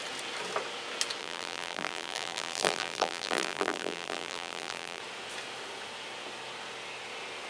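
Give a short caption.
Handling sounds from a small plastic plant pot being knocked out and an orchid pulled free: scattered light taps and rustles.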